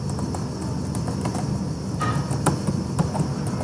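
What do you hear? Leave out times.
Computer keyboard keys clicking in short, irregular taps as someone types, over a steady low background hum.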